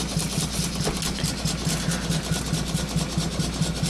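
Stuart No. 4 model steam engine running steadily under live steam at very low pressure, about 2 psi, with a quick, even rhythmic beat from its cylinder and crank.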